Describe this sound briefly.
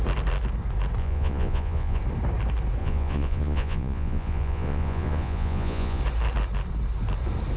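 Wind rushing over an action camera's microphone on a road bike at about 24 mph: a steady low rumble with gusty buffeting.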